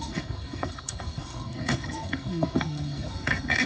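A few sharp clicks and knocks: one about two seconds in and a quick pair near the end.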